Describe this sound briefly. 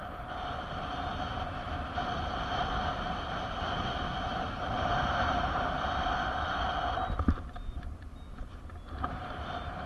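Wind rushing over the camera microphone in paraglider flight, with a steady whistling tone that wavers in strength.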